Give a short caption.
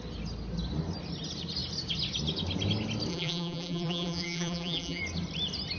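Spring birdsong: several birds singing and calling at once.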